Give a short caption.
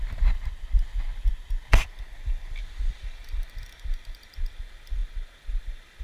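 Wind buffeting the microphone as a loud, uneven low rumble, with a few sharp knocks from handling the phone and fishing gear.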